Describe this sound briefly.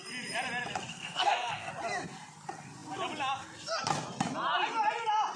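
A volleyball being struck by hand during a rally: sharp smacks.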